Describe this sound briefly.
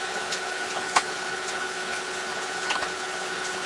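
Steady hum of workshop machinery with a faint high whine. A few light clicks come from the metal soft-plastic injector against the aluminium lure mold as the hot plastic is injected.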